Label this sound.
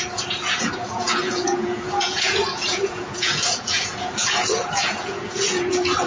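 milking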